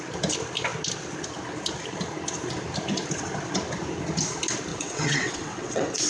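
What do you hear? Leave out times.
Light clicks and small knocks of hands working among hoses, fittings and wiring in a van's engine bay.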